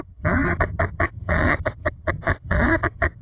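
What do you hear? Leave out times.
Mallard duck call blown in a fast run of about twenty loud quacks, short notes broken by a few longer, drawn-out ones, calling to ducks.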